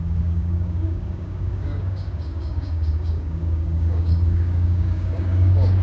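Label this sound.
rumble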